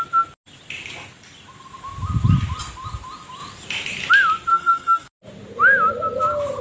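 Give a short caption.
Zebra dove (perkutut) singing.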